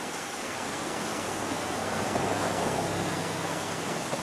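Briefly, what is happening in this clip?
Shallow river water rushing steadily over rocks and small rapids below a bridge.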